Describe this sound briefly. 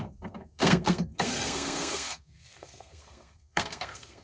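Tool work on a car's sunroof assembly: a power driver running in short bursts.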